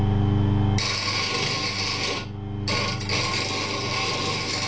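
Bench grinder motor running with a steady hum; about half a second in, a steel wood chisel is pressed to the wheel and a grinding hiss starts, stops briefly near the middle, then resumes. The chisel's edge is being ground to an angle to make a skew chisel.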